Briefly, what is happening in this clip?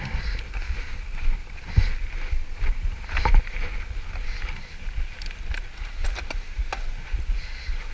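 A mountain bike rolling fast down a gravel dirt track: wind buffeting the handlebar-mounted camera's microphone and tyres running over loose gravel, with scattered sharp knocks and rattles from the bike over bumps.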